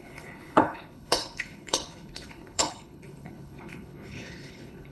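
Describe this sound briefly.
A person eating instant ramen noodles with a spoon: several slurps, chewing, and sharp clicks of a metal spoon against a ceramic bowl.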